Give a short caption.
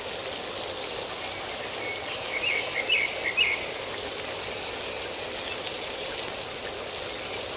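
Steady rain hiss.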